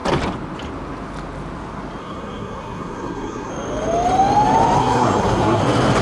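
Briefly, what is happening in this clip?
Electric tram pulling away from a stop.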